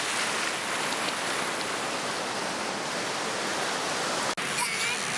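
Churning surf rushing close by, a loud, steady wash of water noise, broken by a brief cut a little over four and a half seconds in.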